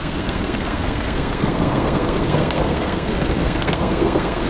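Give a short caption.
Thunder from a thunderstorm rumbling continuously, swelling and fading several times, with scattered raindrops ticking close by.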